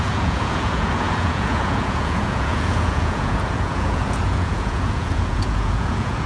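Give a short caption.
Steady road traffic noise with a low rumble, as a sedan pulls up close by at the curb.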